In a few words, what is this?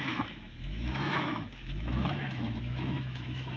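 car engine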